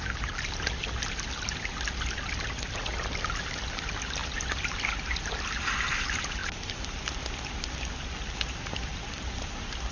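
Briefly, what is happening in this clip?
Shallow stream running and trickling over stones.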